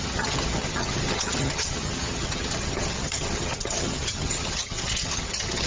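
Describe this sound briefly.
Electric motors and plastic gear train of a CaDA LEGO Technic RC buggy chassis running, a steady whirring hum with rattling gears.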